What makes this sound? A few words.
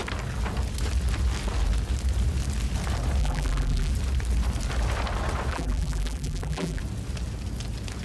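fire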